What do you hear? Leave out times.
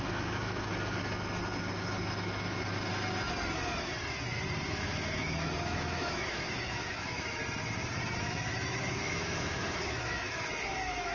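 EZGO golf cart's gas engine running and revved on the throttle pedal, its pitch rising and falling several times as it spins the rebuilt CVT drive and driven clutches and belt. It runs smoothly, a sign the clutch no longer sticks.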